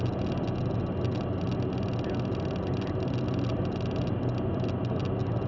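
Steady road and engine noise heard inside a car cabin while driving at motorway speed, with a continuous low hum.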